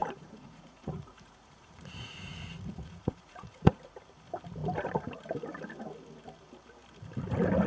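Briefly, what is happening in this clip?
Scuba diver breathing through a regulator underwater.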